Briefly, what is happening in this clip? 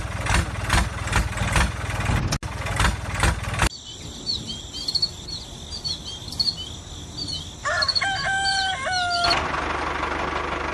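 Tractor engine running steadily.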